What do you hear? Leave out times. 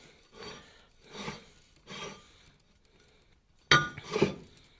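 Cylinder liner from a Zetor repair kit being turned over in the hand, its metal surface rubbing in a run of soft rasping swishes.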